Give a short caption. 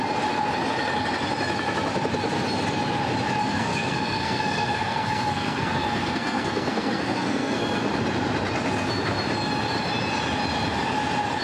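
A BNSF double-stack intermodal container train rolling steadily past: a continuous rumble and clatter of wheels on the rails, with a steady high-pitched squeal over it.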